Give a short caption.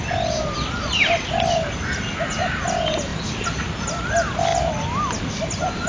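Birds calling and chirping.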